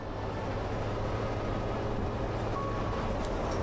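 Steady road and engine noise inside a moving vehicle, a low hum under even road rumble.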